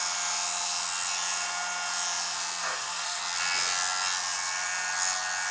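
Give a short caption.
Jool Tool sharpening system's spinning abrasive disc grinding a tool's edge: a steady motor whine under a hissing scrape of abrasion.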